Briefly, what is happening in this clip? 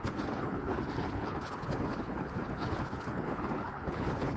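Storm wind buffeting the microphone in irregular gusts, over the steady rumble of heavy breaking surf.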